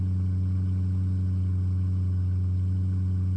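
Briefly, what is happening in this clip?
Lexus IS F's 5.0-litre V8 cold-starting through a custom valved exhaust without resonators: a brief crank and catch.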